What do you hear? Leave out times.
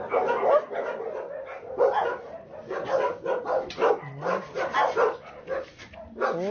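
Many shelter dogs barking at once, their barks overlapping without a break.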